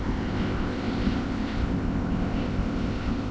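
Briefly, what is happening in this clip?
Keihan 2200 series electric train running between stations, heard from inside the car.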